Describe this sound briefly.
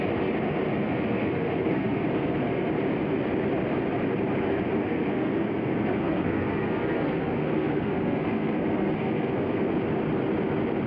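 Steady cabin noise of an Airbus A320 in flight, heard from a seat just ahead of the right IAE V2500 turbofan: an even, unchanging drone of engine and rushing air, heaviest in the low-middle range.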